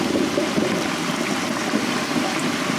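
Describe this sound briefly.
Fresh-cut raw potato fries frying in a basket of hot oil in a deep fryer: steady, vigorous bubbling and sizzling as the water in the potatoes boils off.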